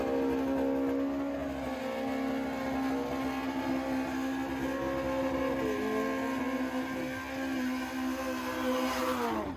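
Drag-racing sport bike engine held at high, steady revs during a tyre burnout at the start line, with the revs dropping off sharply at the end.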